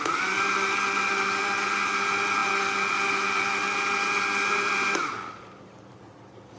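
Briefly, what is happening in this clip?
National electric blender running, whirring through milk, bananas and Oreo cookies to make a milkshake.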